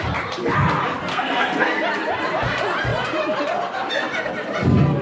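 Small audience laughing, many voices overlapping, with a few sharp clicks near the start.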